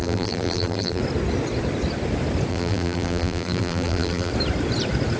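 Steady low rumbling outdoor noise, with a few short, high chirps scattered over it.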